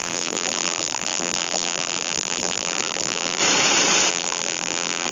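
Small rocky stream running over boulders: a faint, steady rush of water, with a few brief ticks of splashing in the first half.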